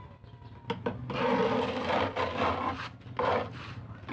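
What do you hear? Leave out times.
Small metal trowel scraping and spreading a gritty mix of tile grout, wood glue and sand across a plywood box top, in repeated scraping strokes.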